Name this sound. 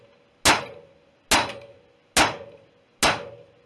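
mallet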